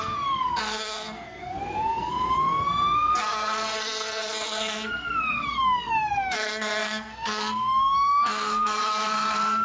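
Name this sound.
fire truck siren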